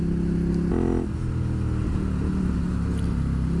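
Ducati Hypermotard 821's L-twin engine running under way as the motorcycle is ridden, heard from a mount on the bike. The engine note is steady, with a brief change in pitch about a second in.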